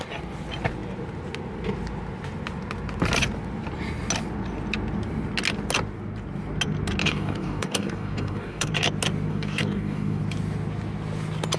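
Irregular metallic clicks and clinks of a T-handle socket wrench being worked on the steering wheel's centre nut, over a low steady hum that strengthens about halfway through.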